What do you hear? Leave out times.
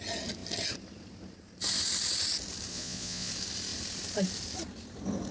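Chapati batter made with jackfruit juice meeting a hot iron tawa.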